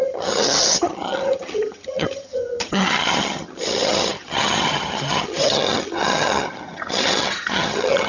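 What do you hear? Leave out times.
A woman's breathy exhalations and puffs.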